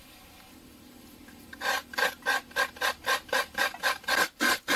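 A coconut half being scraped over the blade of a wooden stool-mounted coconut grater (kudkuran), the meat shredding into a steel bowl. The strokes start about one and a half seconds in and go on in an even rasping rhythm of about three a second.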